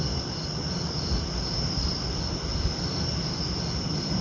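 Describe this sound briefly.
Crickets chirping: a steady high trill.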